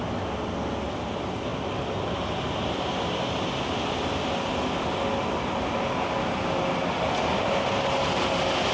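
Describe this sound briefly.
Downtown street traffic.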